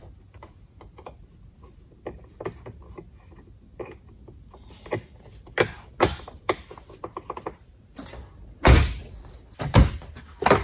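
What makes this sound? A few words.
car door trim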